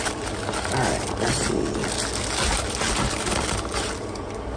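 Plastic bubble mailer crinkling and tearing as it is slit open with a folding knife, a gray Benchmade Bugout whose blade needs sharpening. A sharp click right at the start, and a run of crackling snaps a little past the middle.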